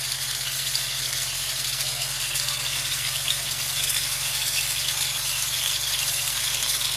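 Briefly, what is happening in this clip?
Raw chicken and pineapple skewers sizzling on a hot electric contact grill: a steady hiss that grows a little louder, over a constant low hum.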